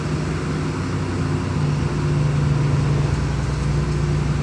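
Car engine and road noise heard from inside the moving car's cabin: a steady low hum that grows a little louder about two seconds in.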